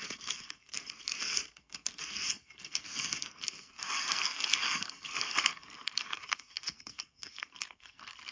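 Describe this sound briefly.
Thin tissue paper crinkling and rustling as it is folded and smoothed down over the contents of a cardboard mailer box, uneven handling noise with a few short pauses.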